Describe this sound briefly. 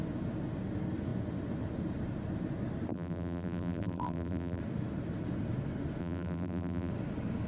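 Steady low background rumble.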